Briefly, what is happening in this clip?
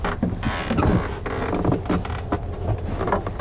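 Hands working wires and connectors behind a cabinet panel: rustling, scraping and small knocks.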